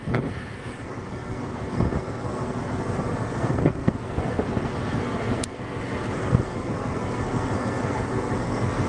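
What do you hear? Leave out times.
Steady rumble and hum of the Interislander ferry's engines and machinery under way, with wind gusting on the microphone and a few sharp clicks.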